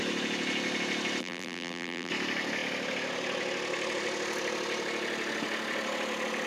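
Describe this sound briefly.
Kubota RTV-X1100C utility vehicle's three-cylinder diesel engine idling steadily.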